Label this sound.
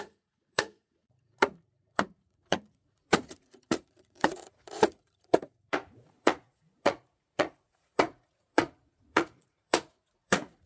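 wood chopping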